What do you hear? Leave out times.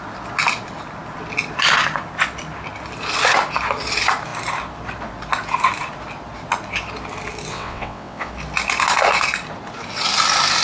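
Workbench handling of a foam-card pull-back toy plane: hand cutters clicking and snipping off small pieces.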